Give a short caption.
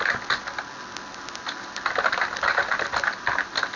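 Typing on a computer keyboard.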